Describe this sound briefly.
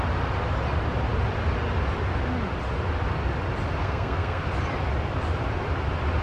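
Steady roar of a Boeing 737-200's JT8D turbofan engines as the jet rolls out along the runway after touchdown.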